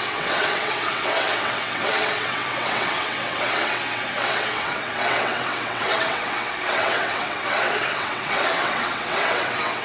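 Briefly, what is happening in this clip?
Historic Hamilton pumping-station beam engine turning over under electric motor drive.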